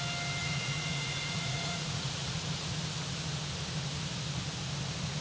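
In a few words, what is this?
diesel locomotive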